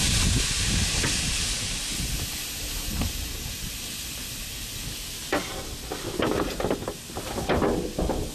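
Baby back ribs sizzling on a hot charcoal grill grate directly over the coals, with a steady hiss. In the second half comes a run of sharp clicks and knocks.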